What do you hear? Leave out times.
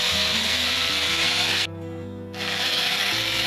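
780 W rotary hammer drilling holes into a masonry wall for wall plugs.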